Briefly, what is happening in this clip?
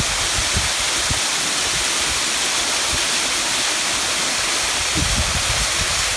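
A small waterfall splashing steadily onto rocks.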